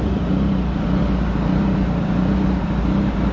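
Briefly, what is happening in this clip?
Motorcycle engines idling at a standstill: a steady, low, even rumble.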